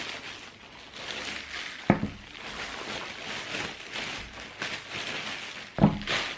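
Clear plastic bag and bubble wrap crinkling and rustling as a shoe is unwrapped by hand, with two sharp knocks, one near the middle and one near the end.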